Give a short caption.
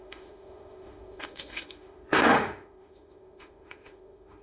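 Small metal hardware being handled by hand: light clicks as a hex nut goes onto an M6 bolt.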